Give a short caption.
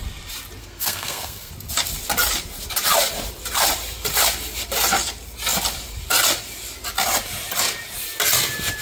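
Irregular clinks, knocks and scrapes of hard objects being worked.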